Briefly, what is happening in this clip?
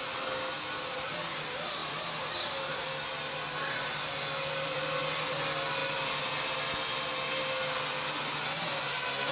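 SNAPTAIN S5C quadcopter's small electric motors and propellers whining steadily in flight.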